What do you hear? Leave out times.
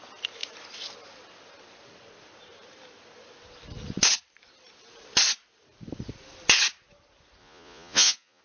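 Short blasts of compressed air from a handheld inflator gun, fired to blow aphids off rose buds. There are about eight sharp hissing bursts.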